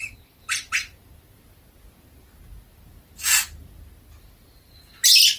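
Lovebird chirping and calling in separate notes: a warbling, falling chirp at the start, two quick chirps about half a second in, another call in the middle, and a loud, sharp squawk near the end.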